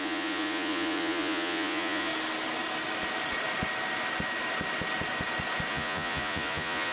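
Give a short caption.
Electrolux Grand Marquise canister vacuum cleaner switched on.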